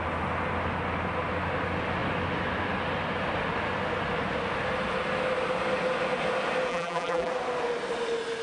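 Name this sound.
passenger train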